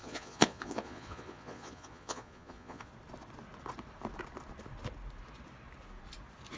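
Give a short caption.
Soft clicks, taps and rustles of plastic RC wheel parts, aluminium beadlock rings and small metal screws being handled.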